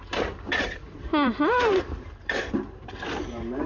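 Steel shovel blades scraping and scooping into stony soil, a few separate short scrapes, as dirt is thrown back around a well's concrete ring.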